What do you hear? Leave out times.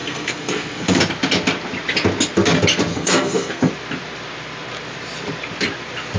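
A cat scrabbling in an empty bathtub: claws and paws tapping and skittering on the tub surface, with a small dog toy knocking about.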